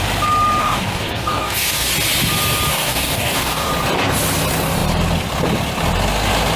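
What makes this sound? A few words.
backup alarm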